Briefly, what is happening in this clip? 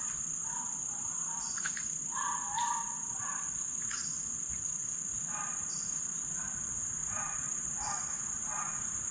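Insects trilling in one steady, unbroken high-pitched drone, with faint short chirps or ticks now and then.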